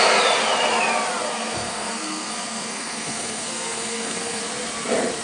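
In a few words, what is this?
steam locomotive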